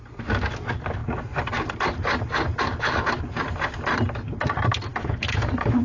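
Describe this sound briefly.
Scattered clicks, taps and knocks of a gloved hand and tools working wires loose from the terminals of a metal RV automatic transfer switch box, over a steady low hum.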